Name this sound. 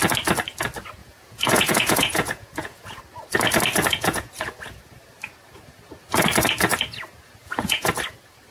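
model engine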